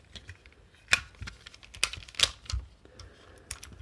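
Plastic parts of a G1 Powermaster Optimus Prime toy clicking and snapping as it is transformed by hand, a few sharp clicks spread out over the moment. The toy is the North American version with no die-cast metal, so these are plastic-on-plastic clicks.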